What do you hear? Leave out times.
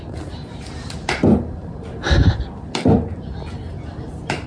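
Plastic cat flap in a door clacking as it is knocked and pushed from either side.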